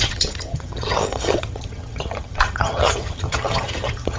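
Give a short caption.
Close-miked eating: a person biting into and chewing curry-coated chicken drumsticks, with many short sharp clicks and crunchy bites among the chewing.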